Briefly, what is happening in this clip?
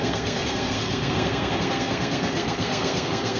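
186FA single-cylinder air-cooled diesel engine running steadily on motor oil as fuel, with an even firing beat.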